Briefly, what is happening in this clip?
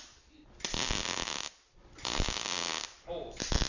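MIG welder laying short stitch welds on steel.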